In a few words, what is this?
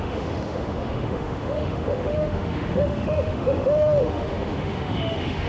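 bird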